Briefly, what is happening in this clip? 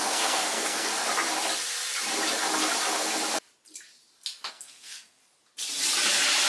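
Water being poured out of a plastic basin and splashing, in two long runs.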